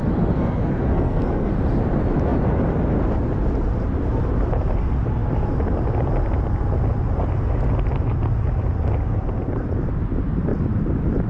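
Steady rush of a moving car and its road noise, with wind buffeting the microphone of a camera mounted outside the car.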